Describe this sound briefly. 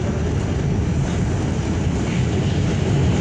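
An R46 subway car running, heard from inside the car.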